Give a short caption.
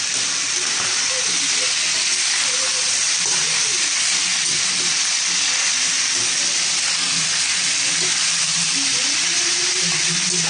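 Pork pieces sizzling steadily in hot oil in a pan as they are sautéed, with the scrape and clack of a spatula stirring them against the pan.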